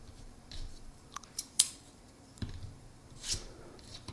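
Knafs Lander folding pocket knives being opened and handled: several sharp metallic clicks of blades swinging open and locking, the loudest about three and a half seconds in as the black clutch-lock Lander 3 is opened, with a few soft knocks.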